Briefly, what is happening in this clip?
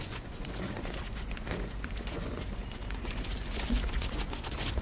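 A bicycle ride heard from inside a wicker bike basket with a wire cage lid: irregular clicks and rattles from the basket over a steady low rumble.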